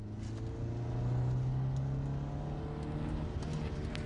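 Car engine and road noise heard from inside the cabin while driving. The engine note rises about a second in as the car speeds up, then holds steady and eases off slightly near the end.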